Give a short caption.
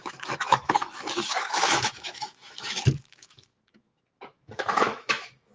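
Cardboard trading-card mega box being opened and its foil-wrapped card packs pulled out and handled, a dense crackling rustle of cardboard and foil wrappers.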